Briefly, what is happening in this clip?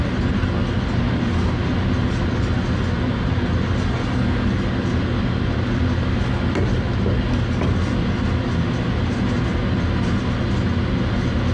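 A steady mechanical drone with a low hum runs throughout, with a few sharp metallic clicks and knocks as a hand-held plastisol injector is pushed into and handled against aluminium bait molds.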